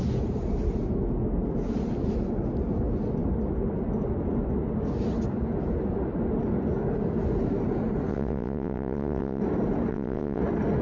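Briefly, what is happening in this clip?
R68 subway train approaching through the tunnel and pulling into the station.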